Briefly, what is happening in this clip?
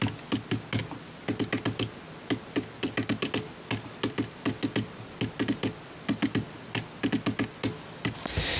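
Keys of a Casio desktop calculator being pressed with the tip of a pen.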